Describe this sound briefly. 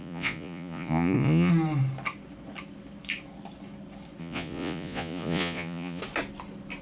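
Close-miked chewing of a soft, chewy macaron, with wet mouth clicks and smacks throughout.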